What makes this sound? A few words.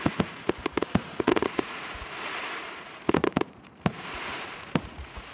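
fireworks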